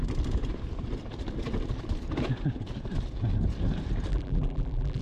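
Huffy Good Vibrations klunker bicycle being ridden over a rough dirt trail: a steady low rumble from the tyres with many small rattles and clatters from the bike.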